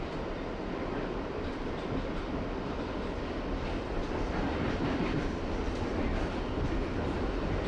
W 23rd St, New York, NY, USA - on a Subway Train downtown
riding on a Subway Train downtown from 23rd Street with a stop at 14th Street and continuing to West 4th Street